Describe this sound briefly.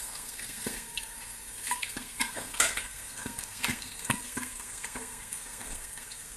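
Food frying in hot oil inside a covered steel wok, a steady sizzle with many irregular pops and crackles of spitting oil.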